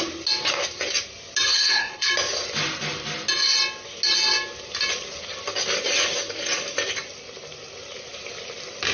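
A steel spoon stirs and scrapes chopped tomatoes frying in oil in a pressure cooker pot, clinking against the metal side a few times. For the last few seconds only the quiet sizzle of the frying tomatoes is left.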